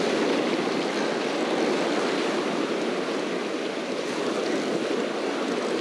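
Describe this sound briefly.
Steady rush of surf breaking and washing up over the sand, mixed with wind noise on the microphone.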